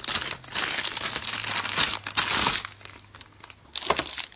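Clear plastic packaging bag crinkling as a cable is handled in it, for about three seconds, then quieter with a few light clicks.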